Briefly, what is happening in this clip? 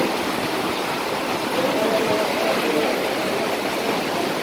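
Steady rush of rain falling on the sea and surf washing over rocks along the shore.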